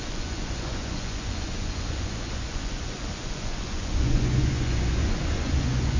aachen, former steel factory
inside the facory hall - stepping up an old steel, narrow steel stairway and openig a queeking door
soundmap nrw - social ambiences and topographic field recordings